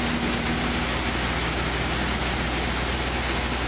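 Tractor-driven Govind thresher running under load as crop stalks are fed into its hopper: a loud, steady rushing drone over a low, even engine hum.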